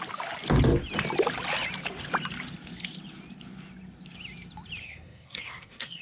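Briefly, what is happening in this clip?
Kayak paddling: a double-bladed paddle dipping and splashing through lake water, stroke after stroke.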